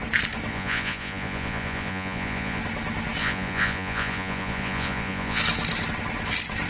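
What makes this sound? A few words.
ore crushing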